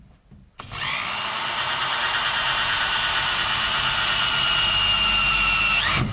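Cordless drill drilling into the sheet-metal trunk floor of a car, through a sound-deadening pad. It starts about half a second in and runs steadily with a high whine for about five seconds, pauses briefly, then starts again near the end.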